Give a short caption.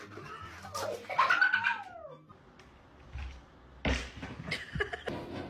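Cat meowing and yowling.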